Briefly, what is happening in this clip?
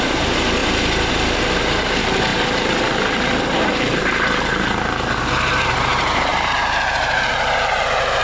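ADAC air-rescue helicopter's turbines and rotors running loudly.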